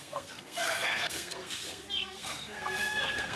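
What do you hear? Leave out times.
Chickens clucking, ending in a quick run of short, repeated clucks.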